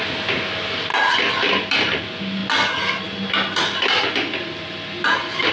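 Wooden spatula stirring potatoes and chicken in a metal kadai, scraping and knocking against the pan in about ten irregular strokes, over a steady frying hiss.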